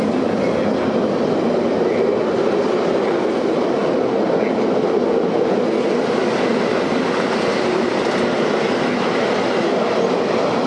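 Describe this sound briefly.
A long train rolling steadily through the station, its wheels clicking over rail joints, with no let-up for the whole stretch.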